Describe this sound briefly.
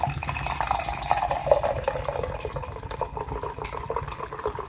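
Poppi soda poured from a can into a glass, splashing and fizzing as it lands.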